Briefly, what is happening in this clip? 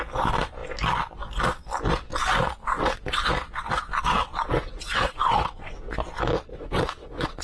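Close-miked biting and chewing of coloured ice sticks: a dense, continuous run of sharp crunches and cracks as the ice breaks between the teeth.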